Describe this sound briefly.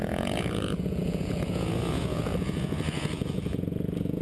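Honda CRF450 four-stroke single-cylinder motocross engine heard from the rider's helmet, ridden hard on a dirt track. The engine note rises and falls again and again as the throttle opens and closes through gear changes and corners.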